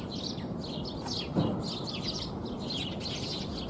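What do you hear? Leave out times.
Sparrows chirping continuously, many rapid overlapping chirps from several birds, with a few brief lulls.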